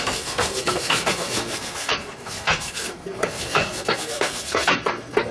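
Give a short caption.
Wood being rasped by hand, a coarse rasp scraping over a carving in rapid repeated strokes.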